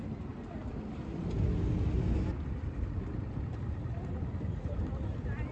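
Busy city street: steady traffic noise with a vehicle passing and swelling briefly about one and a half seconds in, and passersby voices now and then.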